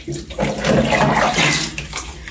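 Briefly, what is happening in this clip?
Water splashing and running over a dog as it is washed and rinsed.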